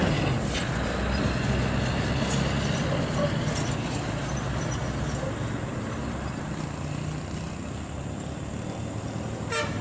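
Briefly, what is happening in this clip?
Heavy diesel trucks passing on a road, their engines running with tyre and traffic noise, and a horn sounding.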